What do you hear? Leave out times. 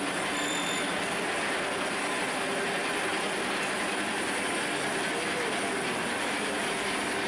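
Railway carriage running along the track: a steady rumble and rattle of wheels on rail, heard from aboard the moving train.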